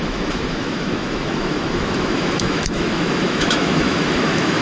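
Steady rush of a river flowing over stones, with sharp snaps of small dry twigs being broken by hand: two close together about two and a half seconds in, the second loud, and a fainter one a second later.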